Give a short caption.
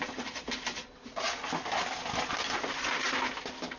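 Sheet of lining paper rustling and crinkling in irregular bursts as it is unrolled and spread by hand over a workbench top.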